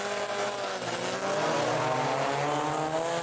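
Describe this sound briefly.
Engines of two rear-wheel-drive folkrace cars running hard together, their revs rising and falling as they go through a corner and onto the straight.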